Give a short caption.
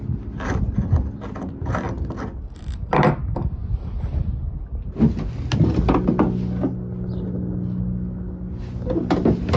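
Scattered knocks and thunks from the boat's seats and lids being handled, a few of them louder.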